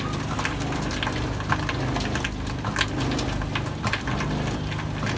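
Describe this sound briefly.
Roller ice cream machine with its large drum spinning steadily: a continuous low mechanical hum, with dense irregular crackling and clicking over it.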